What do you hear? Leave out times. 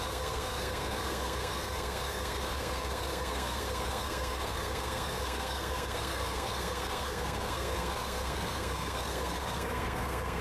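Loud, steady wall of harsh, distorted noise with a high whine through it, part of a noise-style album track.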